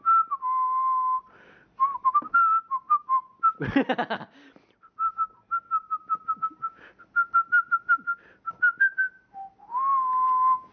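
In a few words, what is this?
whistling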